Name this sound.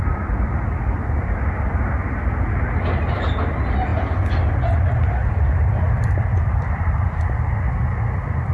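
vehicle engine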